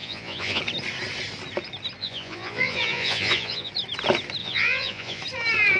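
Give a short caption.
A flock of young chicks peeping without a break: many short, high, falling chirps overlapping one another.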